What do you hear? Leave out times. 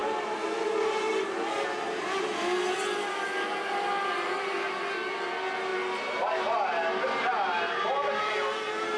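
A pack of modlite race cars running laps on a dirt oval, several engines at high revs, their pitch rising and falling as they go through the turns and down the straights.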